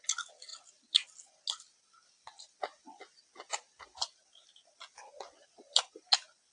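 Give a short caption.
Close-miked eating sounds of a man chewing rice and fish curry eaten by hand.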